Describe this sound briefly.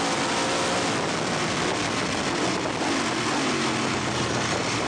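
Onboard sound of a Ducati superbike's L-twin engine at track speed, its note rising and falling as the rider works through the gears and corners, under heavy wind rush.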